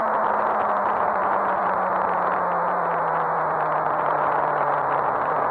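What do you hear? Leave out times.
Suzuki GSX-R1000 K7's inline-four engine running at speed on track.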